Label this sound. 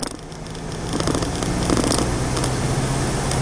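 car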